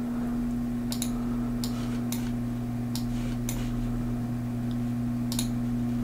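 About six faint, scattered clicks of a computer mouse over a steady low hum.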